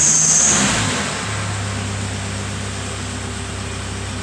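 Nissan D40 Navara's 2.5-litre four-cylinder turbo diesel engine, heard from inside the cab, coming down off a rev of about 2,000 rpm. It settles about one and a half seconds in to a steady idle. A short high whistle is heard at the start.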